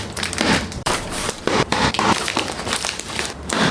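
A small cardboard box being opened and handled: irregular crinkling, crackling and tearing of the packaging.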